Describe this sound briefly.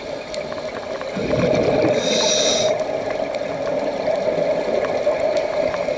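Scuba diver's regulator breathing heard underwater.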